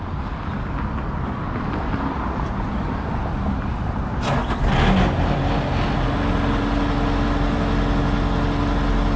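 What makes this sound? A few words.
skid steer engine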